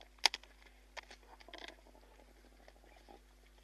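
Spotted hyena crunching buffalo bones: a sharp crack about half a second in, then a spell of crunching and gnawing with scattered clicks.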